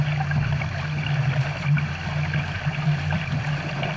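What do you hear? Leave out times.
Personal watercraft engine running steadily, with water rushing and splashing around the hulls.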